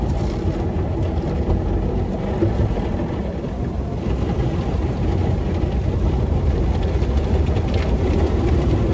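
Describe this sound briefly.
Automatic tunnel car wash heard from inside the car's cabin.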